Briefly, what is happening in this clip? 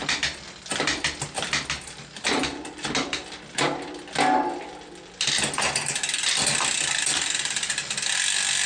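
Mountain bike drivetrain spinning in a repair stand: a MicroShift Advent X 1x10 rear derailleur shifting through the gears as the chain runs over the cassette, with the rear wheel's ratchet buzzing.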